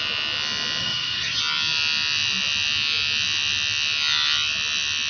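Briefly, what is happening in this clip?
Small handheld electric pet clipper running with a steady buzz as it trims the fur between a Ragdoll cat's paw pads. The buzz rises and falls a little in level and never stops.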